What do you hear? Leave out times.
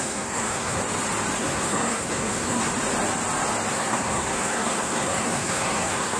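High-pressure water jets spraying hard onto a Cat 24 motor grader's steel frame, blade and tyres: a steady, loud hissing rush of water, with a faint low hum underneath.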